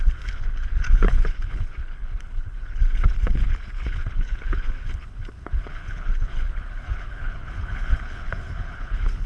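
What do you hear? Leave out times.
Wind buffeting the microphone and knobby tyres rumbling over dry packed dirt as a Yeti SB6c carbon mountain bike descends a jump trail at speed, with frequent short sharp clatters from the chain and bike over bumps and landings.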